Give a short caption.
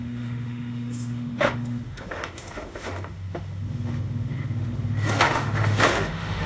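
Hard plastic toy push walker being handled and knocked on a tiled floor.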